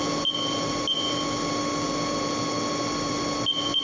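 Haas TM3 CNC mill spindle running steadily at 1500 RPM, a steady hum with high whining tones. Five sharp metallic ticks, each with a brief high ping, come at uneven intervals, three close together near the end.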